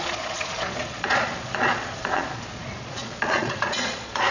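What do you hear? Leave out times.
Sliced shallots frying in hot oil in a nonstick pot, sizzling steadily, while a steel slotted spoon stirs and scrapes through them in a series of short strokes.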